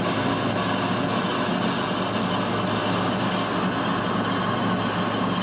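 Metal lathe running steadily, spinning a sawmill carriage wheel for resurfacing its tread: a constant mechanical whir with several high, steady whining tones over it.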